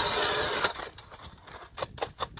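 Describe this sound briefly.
Hand-cranked ice auger drilling through pond ice, a steady grinding scrape of the blades cutting.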